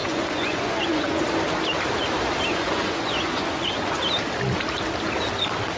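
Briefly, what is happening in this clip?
A flock of ducklings peeping constantly in short, high chirps while they swim in a tub of water, with scattered sharp clicks and small splashes.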